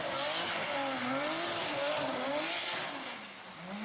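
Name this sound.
drift car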